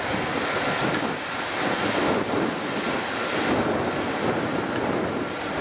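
Airbus A330-243 airliner's Rolls-Royce Trent 700 turbofans running at taxi power as it rolls along the taxiway: a steady, even jet rumble and rush.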